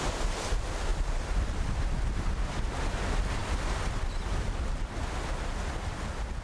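Wind buffeting the microphone with a heavy, uneven low rumble, over the steady wash of ocean waves.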